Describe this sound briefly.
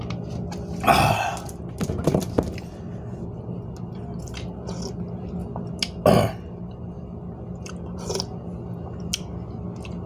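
A man chewing and eating instant cup noodles.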